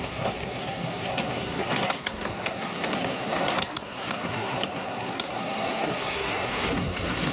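Miniature ride-on live steam locomotive running past on garden railway track, its wheels clicking irregularly over the rail joints.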